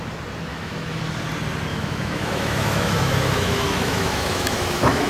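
Motor vehicle noise: a low engine hum, then a broader rushing rise about two seconds in that holds steady, with two short knocks near the end.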